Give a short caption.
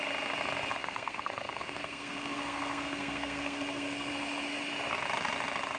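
Electric mixer running steadily, whipping body butter that is thickening as it cools. The motor's whine holds one pitch and shifts slightly a few times as the beater works through the mixture.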